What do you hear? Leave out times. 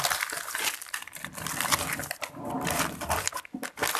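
Sheets of paper rustling and crinkling as they are handled and shuffled, in irregular bursts of crackle.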